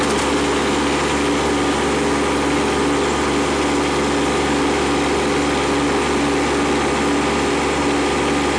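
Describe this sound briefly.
Kubota B2301 compact tractor's three-cylinder diesel running at raised revs while the front loader lifts a pallet of about 745 lb of weights.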